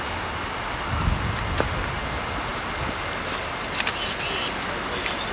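Open-air ambience on a camcorder microphone: steady hiss, a gust of wind rumble about a second in, and faint distant voices, with a short sharp high sound about three and a half seconds in.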